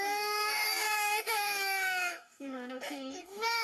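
A toddler girl crying: one long, high-pitched held cry lasting about two and a half seconds, then, after a short breath, shorter broken sobbing cries near the end.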